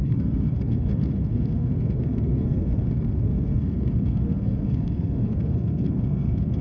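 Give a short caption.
Jet airliner at takeoff power, heard from inside the passenger cabin. It is a loud, steady, low roar of engine and airflow noise that carries on through the takeoff roll, liftoff and initial climb.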